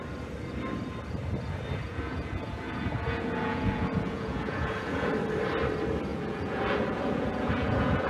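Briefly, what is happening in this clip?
Jet airliner flying past in the distance.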